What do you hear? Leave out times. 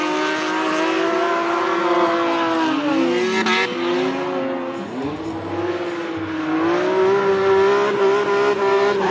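BMW E30 drift cars' engines revving hard, their pitch swinging up and down over and over as the throttle is worked, held high for long stretches, with tyres squealing as the cars slide sideways.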